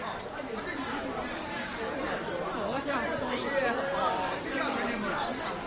新竹中央市場, Hsinchu City - Traditional markets
Walking in the traditional market inside, Narrow indoor lane
Hsinchu City, Taiwan